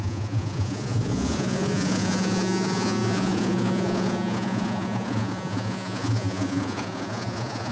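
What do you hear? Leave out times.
A motor vehicle passing close by.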